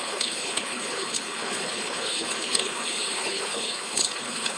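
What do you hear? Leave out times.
Steady background hiss with a few scattered light clicks.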